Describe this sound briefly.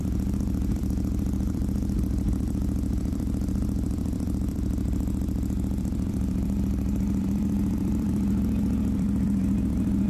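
Ducati 959 Panigale's Superquadro L-twin idling steadily through a full aftermarket exhaust, loud and even.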